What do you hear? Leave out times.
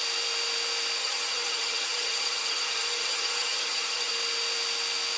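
Electric drill spinning a universal motor that is wired as a self-excited generator, running at a steady speed with a steady motor whine.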